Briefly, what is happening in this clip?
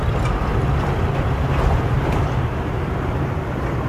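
Heavy road traffic crossing a railway level crossing: diesel truck engines rumbling steadily, with motorcycles and vans passing.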